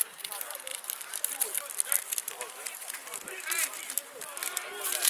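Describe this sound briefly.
Indistinct shouts and chatter of rugby players at a scrum and spectators on the touchline, with scattered short clicks.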